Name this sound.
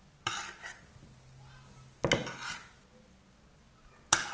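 spoon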